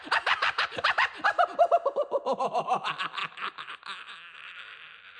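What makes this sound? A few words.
laughter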